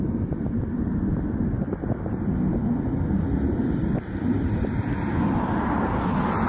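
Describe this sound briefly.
Fighter jet taking off, a steady, heavy rumble of jet engine noise.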